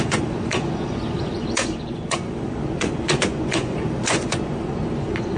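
Keys and bars of an early-1920s Marchant electromechanical calculator pressed by hand: about a dozen sharp mechanical clicks at uneven spacing, stopping about four and a half seconds in. The machine fails to fire.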